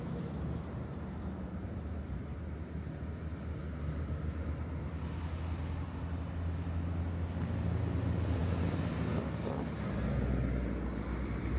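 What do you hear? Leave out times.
Road traffic passing close by: heavy diesel trucks and lighter vehicles, engines running over tyre noise, swelling and fading as each goes past.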